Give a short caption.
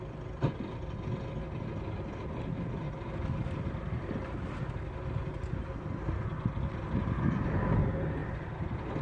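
Sailboat's engine running steadily while the boat motors along.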